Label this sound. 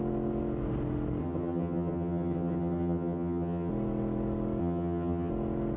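motor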